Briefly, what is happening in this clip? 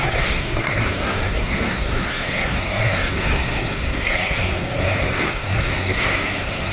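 A Blade 130X micro RC helicopter in flight, its 8000kV AEO Hummingbird brushless main motor and rotor making a whine that wavers up and down in pitch. It is running at 100% throttle on the ESC's governor.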